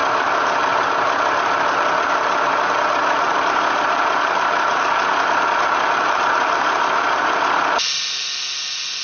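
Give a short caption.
Milling machine cutting metal with a two-flute carbide end mill set at 1850 RPM.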